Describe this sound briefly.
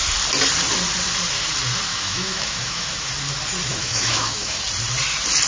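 Starch noodles and tomatoes sizzling in an aluminium pan while a spatula stirs and tosses them, with a steady frying hiss and scattered clicks and scrapes of the spatula against the pan.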